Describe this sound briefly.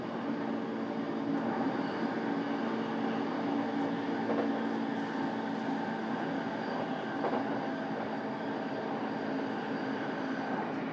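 Running sound inside a JR East E233-7000 series electric train, recorded in a motor car: steady hum from the Mitsubishi IGBT VVVF traction equipment over the rumble of wheels on rail.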